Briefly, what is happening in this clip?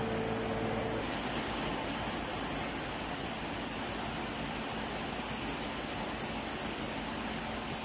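Crushing section of a feed pellet line running, a belt conveyor feeding corn stalks into the crusher.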